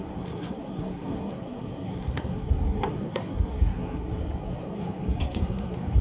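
Light clicks and taps of hands handling the AirPods Pro box's paper packaging: the small ear-tip holder lifted out and turned over in the fingers, a few scattered clicks with a sharper one near the end.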